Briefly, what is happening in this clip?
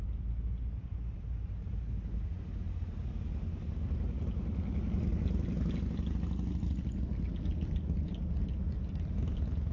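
A stream of cars driving past one after another, a continuous deep engine rumble with tyre noise on asphalt.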